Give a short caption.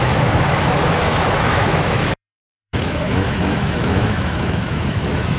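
Airliner engines running on the runway.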